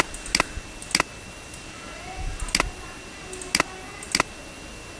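Computer mouse buttons clicking, six sharp single clicks at uneven intervals.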